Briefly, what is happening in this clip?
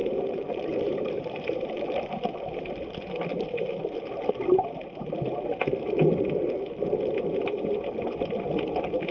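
Muffled sloshing and gurgling of water around a camera held underwater while snorkeling, dull and cut off at the top, with many small irregular knocks and taps throughout.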